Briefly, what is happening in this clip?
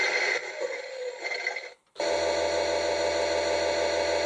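Bosch-branded toy washing machine running an empty demonstration cycle.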